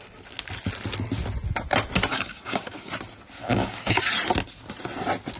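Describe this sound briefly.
Hands tearing open and crinkling the wrapping of a trading-card blaster box, with irregular rips and crackles throughout.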